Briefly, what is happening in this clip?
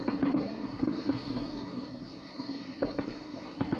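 New Year's Eve fireworks going off.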